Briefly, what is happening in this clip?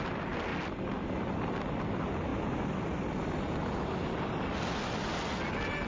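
Wind rushing over the microphone of a camera carried on a moving motorbike, with the motorbike's engine running underneath.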